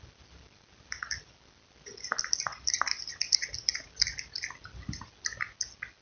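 A cat lapping milk from a shallow ceramic dish: faint wet clicks of the tongue, a couple at first, then a quick, steady run of laps from about two seconds in.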